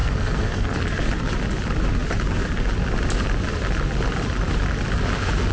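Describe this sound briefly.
Steady light rain falling on wet paving, with scattered drip ticks over a constant low rumble.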